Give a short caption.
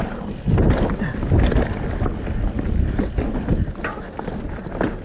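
Mountain bike being ridden down a dirt trail: tyres rolling over the ground and the bike rattling, with sharper knocks over bumps.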